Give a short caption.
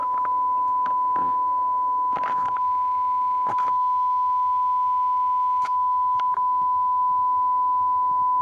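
Steady 1 kHz sine test tone from a speaker fed by an IRS2092 class D amplifier through a 4.7 kΩ resistor.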